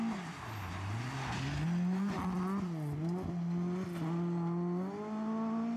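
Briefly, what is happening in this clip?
Rally car engines revving hard on a gravel special stage, the engine note climbing and dropping again and again through gear changes and lifts.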